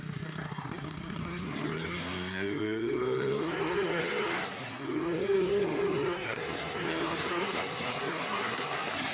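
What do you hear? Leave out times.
Honda EX5 Dream's single-cylinder four-stroke engine, built to a 56 mm bore, running under way on a test ride.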